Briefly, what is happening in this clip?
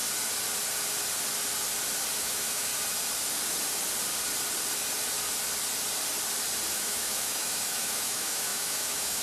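Harbor Freight HVLP turbine paint sprayer running steadily while paint is sprayed: a loud, even rush of air from the spray gun, with a faint steady whine from the turbine.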